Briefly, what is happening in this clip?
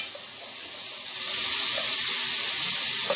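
Chopped onions sizzling as they fry in hot oil in a steel pot, stirred with a spatula.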